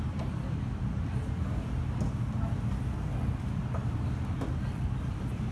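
Steady low rumble with a few faint, short knocks scattered through it.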